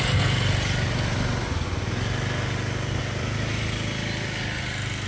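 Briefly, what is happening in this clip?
Motor vehicle engine running steadily, a low hum that slowly grows fainter.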